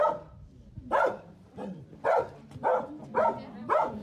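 A dog barking repeatedly in short, sharp barks, roughly two a second.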